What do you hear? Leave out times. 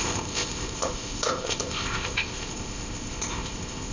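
Melissa sandwich toaster sizzling as buttered bread, ham and cheese cook on its hot plates.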